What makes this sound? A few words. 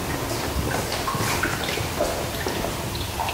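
water drip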